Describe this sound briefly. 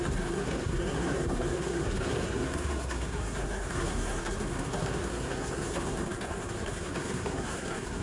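Small boat engine running steadily at low speed, a continuous hum with a low rumble and the hiss of wind and water.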